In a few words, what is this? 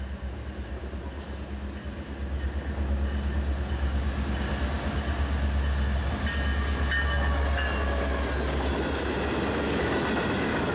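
freight train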